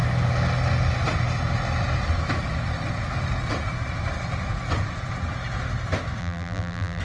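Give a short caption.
Fendt 939 tractor's six-cylinder diesel engine running steadily under load as it pulls a New Holland 1290 large square baler baling straw, with short knocks from the baler's works.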